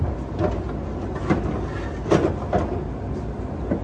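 A handful of short, separate knocks and clunks from heavy parts being shifted by hand, the loudest about two and a half seconds in.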